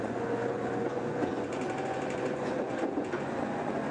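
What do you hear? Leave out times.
JR 103 series electric train running: the traction motors' whine rises steadily in pitch as the train gathers speed, over a constant rumble with scattered clicks from the wheels and rails.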